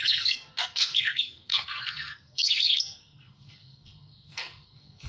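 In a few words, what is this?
budgerigar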